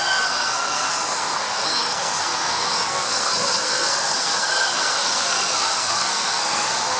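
Wind blowing through the leaves of forest trees: a steady rushing hiss, made washy by crude added reverb. Over it, a tone slowly rises and falls, up and down over a few seconds.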